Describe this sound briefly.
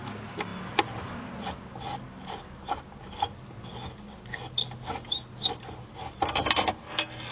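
Bolts being undone and metal mounting hardware handled on a water tank's mount: irregular clicks, clinks and knocks of tools, bolts and brackets, with a few louder knocks.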